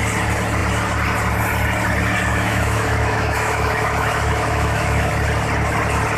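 An engine idling steadily: a low hum with an even throb about three times a second.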